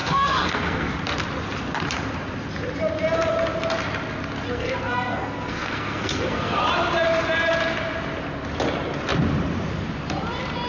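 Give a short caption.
Sounds of an ice hockey game in an arena: scattered shouts and calls from players and onlookers, with now and then a sharp knock of a stick, puck or body against the ice or boards.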